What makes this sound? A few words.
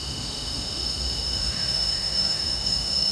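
crickets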